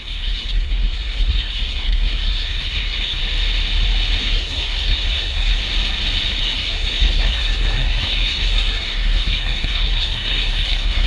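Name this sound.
longboard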